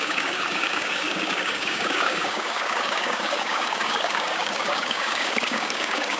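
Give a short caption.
Shallow stream trickling and splashing over rocks, a steady running-water sound.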